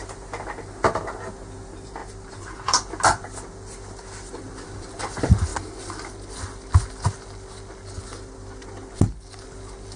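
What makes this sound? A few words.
handling noise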